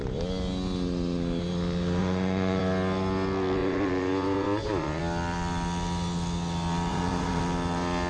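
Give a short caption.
Zongshen 160 cc single-cylinder pit bike engine at racing revs, heard onboard. The pitch climbs through the gears and drops sharply several times as the rider brakes and shifts down for corners.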